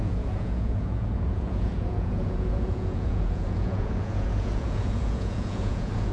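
Water spraying from a hose onto a wet concrete floor, a steady rushing hiss over a continuous low rumble.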